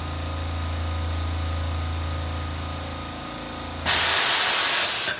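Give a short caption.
Stationary EF510 electric locomotive humming as it stands.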